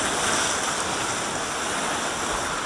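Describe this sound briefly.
Rushing, churning whitewater of a river rapids raft ride, splashing steadily around the raft.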